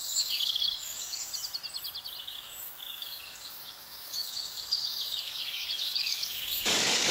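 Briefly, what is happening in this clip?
Birds singing faint, quick high trills and chirps over a quiet background.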